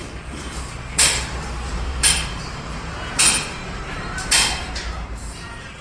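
Four sharp knocks, about one a second, each ringing briefly, over a steady low hum.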